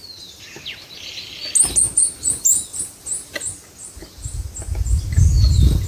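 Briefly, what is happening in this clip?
Small songbirds at a feeder, great tits and Eurasian nuthatches, giving short high chirps scattered throughout.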